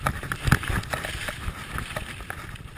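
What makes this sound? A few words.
skis on snow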